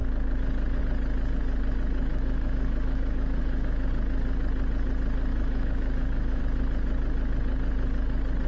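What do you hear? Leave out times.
A heavy engine idling steadily and loudly: a deep, constant rumble with a slight regular pulse.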